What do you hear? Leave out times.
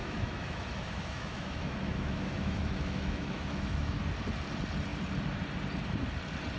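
Diesel engine of a 55-ton mobile crane running steadily while the crane holds a pipe section on its hook.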